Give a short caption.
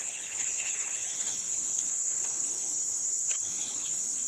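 Steady high-pitched insect chorus.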